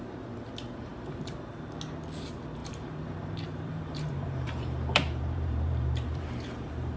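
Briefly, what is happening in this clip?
Close-up eating sounds: chewing on snow crab and sauced rice, with scattered sharp clicks and taps of a utensil against the dish and of crab shell.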